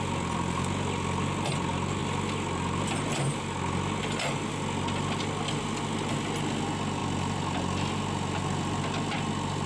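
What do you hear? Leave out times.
JCB 3DX backhoe loader's diesel engine running steadily under load while the backhoe digs through brush, with a few sharp clanks and knocks from the bucket and arm.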